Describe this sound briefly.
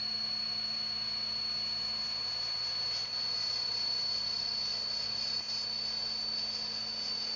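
Caterpillar D7R crawler dozer's diesel engine running under load as it pushes soil, loud and close.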